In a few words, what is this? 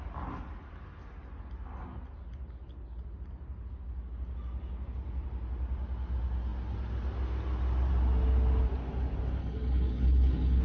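teapot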